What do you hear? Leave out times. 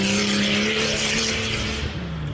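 Lifted Jeep Cherokee XJ race jeep's engine revving up and falling off again and again as it runs through a dirt slalom course. It goes in long swells of rising and dropping pitch.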